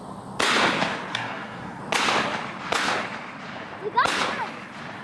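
Four shotgun shots at dove hunting, about half a second in, then roughly a second and a half, under a second, and a second and a quarter apart, each with a short echoing tail.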